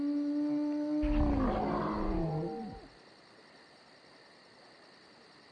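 A man's long held yell breaks, about one and a half seconds in, into a rough, noisy roar with a deep rumble underneath. Its pitch sags and wavers before it stops about three seconds in, leaving faint hiss.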